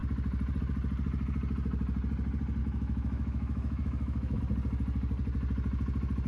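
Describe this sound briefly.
Honda CBR125R's single-cylinder four-stroke engine idling steadily through a full Scorpion aftermarket exhaust.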